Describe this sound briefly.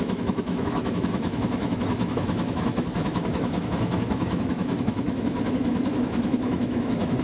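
Narrow-gauge steam locomotive 99 1781-6, a 2-10-2 tank engine, working its train at speed, heard from the train just behind it: a loud steady mix of exhaust, running gear and wind rushing past, with a dense rapid rattle.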